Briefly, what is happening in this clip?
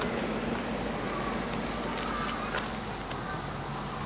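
Insects chirring.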